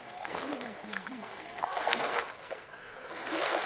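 Water sloshing and splashing around legs as people wade through a shallow, muddy creek, swelling into louder splashes about one and a half seconds in and again near the end, with a sharp click just before the end.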